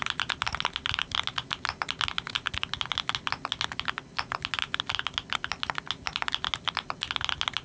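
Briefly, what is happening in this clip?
Continuous fast typing on a Klein Mont Cervin custom mechanical keyboard with factory-lubed Kinetic Labs Candy Vanilla switches.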